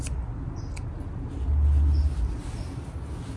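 Two sharp snips under a second apart from grooming scissors cutting the fur around a small dog's eye, then a brief low rumble about one and a half seconds in.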